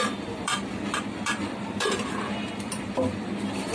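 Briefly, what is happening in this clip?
Metal kitchen utensils clinking and knocking: a spoon and a small pan handled on the stove while the oil for a tempering heats.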